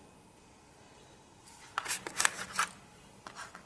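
Handling noise from the aluminium APT SmartCarb carburettor body being picked up and moved on a shop towel: quiet at first, then a short cluster of sharp clicks and rustles about two seconds in, with a few fainter ones near the end.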